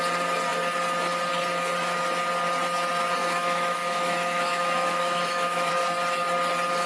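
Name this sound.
machinery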